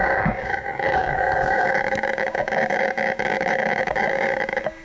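Quadcopter drone's electric motors and propellers running with a steady whine, held close; the sound cuts off abruptly near the end.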